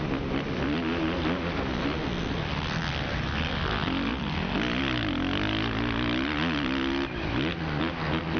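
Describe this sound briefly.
Suzuki RM-Z450 motocross bike's single-cylinder four-stroke engine revving up and down over and over as the rider works the throttle through the turns, heard close from the rider's helmet with wind rushing past.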